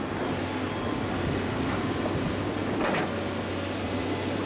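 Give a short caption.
Volvo tracked excavator's diesel engine running steadily while the machine crawls and turns through mud, with scattered clanks and knocks from its steel tracks and the debris they ride over.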